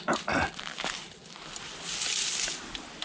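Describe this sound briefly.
Spring-loaded bird launcher being loaded with a pigeon and cocked.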